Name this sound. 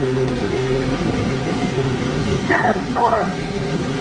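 elevator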